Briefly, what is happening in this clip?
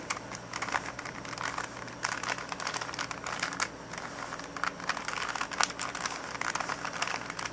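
A plastic 3x3x3 Rubik's cube being turned by hand through a move sequence: a dense, irregular run of small plastic clicks and clacks as the layers rotate, with a sharper click now and then.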